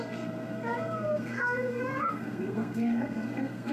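A small child's high-pitched whiny vocalizing: a few short cries that glide up and down in pitch, played back from an old home video through a TV speaker.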